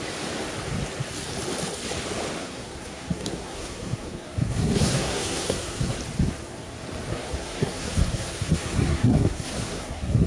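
Wind buffeting the microphone over a steady wash of sea water and surf. The gusts grow stronger about four seconds in and again near the end.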